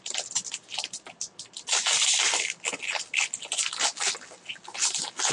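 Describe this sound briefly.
Foil wrapper of a Black Gold football card pack being torn open and crinkled by hand.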